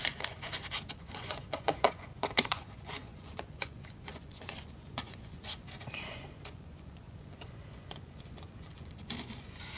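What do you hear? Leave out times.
Scissors snipping through painted paper to cut out small leaf shapes: faint, quick snips in short runs with pauses between them.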